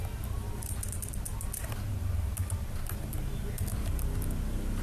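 Computer keyboard keys clicking as a word is typed: a quick run of keystrokes about a second in, then scattered single key presses, over a steady low hum.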